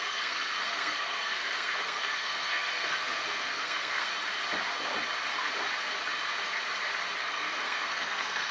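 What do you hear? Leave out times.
Bath tap running steadily into a filling tub, an even rushing hiss of water.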